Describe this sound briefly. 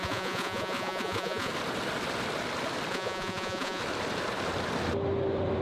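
Water splashing steadily down a small rocky cascade into a pool.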